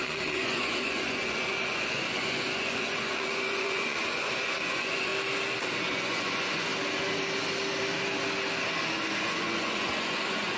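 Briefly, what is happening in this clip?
Workhorse upright vacuum cleaner running steadily while being pushed back and forth over carpet: a constant motor whine with a lower hum that wavers slightly as the machine moves.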